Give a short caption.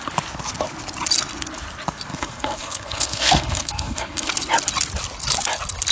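A dog moving about on tarmac with a tennis ball: irregular clicks, taps and scuffs of its claws and the ball on the hard surface.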